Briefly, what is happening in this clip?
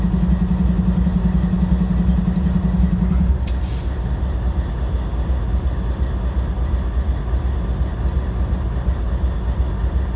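Diesel freight locomotive running steadily in a rail yard, a strong steady hum over a low rumble.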